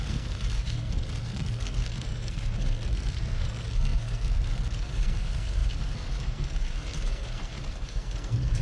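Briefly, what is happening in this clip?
Car driving slowly on a wet lane in the rain, heard from inside the car: a low engine and road rumble under a hiss of rain and wet tyres.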